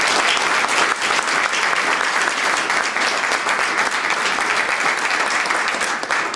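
Audience in a room applauding, a dense patter of many hands clapping that fades out near the end.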